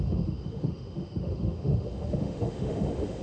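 Thunderstorm: low, rolling thunder rumbling continuously in uneven swells, with rain.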